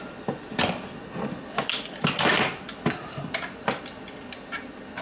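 Plastic and wire parts of a replacement refrigerator ice maker being handled and fitted together: irregular light clicks and knocks, the loudest cluster about two and a half seconds in.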